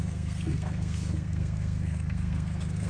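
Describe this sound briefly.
A steady low hum with faint, scattered taps and footsteps.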